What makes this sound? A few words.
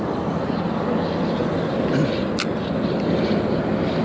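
engine noise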